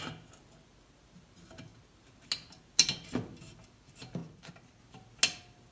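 Small metal valve parts clicking and tapping against the generator engine's cylinder head as they are fitted by hand: a scattered series of sharp clicks, the sharpest near the end with a brief metallic ring.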